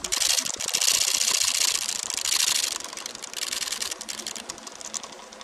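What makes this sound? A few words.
mechanism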